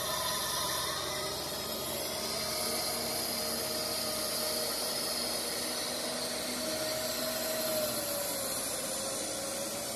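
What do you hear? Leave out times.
Small diesel engine of a cage-wheeled paddy tractor running steadily as it works through flooded mud, with a high, slightly wavering squeal running through the sound.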